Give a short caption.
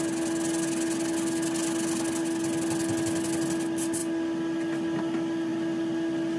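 A steady electrical hum fills the room.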